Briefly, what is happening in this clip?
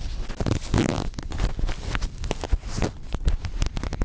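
Driftwood fire crackling and popping in a small folding metal twig stove, with wind rumbling on the microphone throughout.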